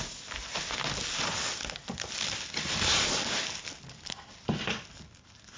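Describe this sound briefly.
Clear plastic film crinkling and crackling as a kitten pushes and claws through it.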